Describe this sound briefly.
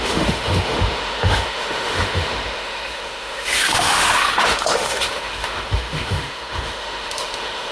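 Plastic mesh trays of raw wool locks being lowered into a tub of hot soapy water: faint clicks and knocks of the plastic.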